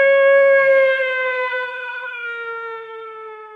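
A siren winding down: a single wailing tone that holds, then slowly sinks in pitch and fades away.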